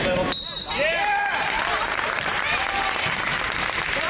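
One short blast of a referee's whistle about half a second in, then basketball bounces and sneaker squeaks on a gym's hardwood floor, with voices from players and spectators.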